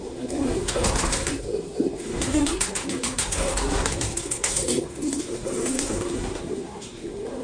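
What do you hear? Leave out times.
A loft full of domestic pigeons cooing together in a continuous low, warbling chorus, broken several times by short loud rustling bursts of noise.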